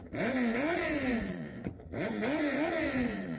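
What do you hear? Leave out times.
Suzuki Hayabusa motorcycle's inline-four engine revved hard in repeated throttle blips.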